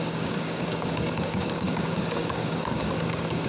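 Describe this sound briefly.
Typing on a laptop keyboard.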